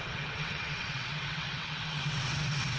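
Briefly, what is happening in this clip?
Jet engine noise.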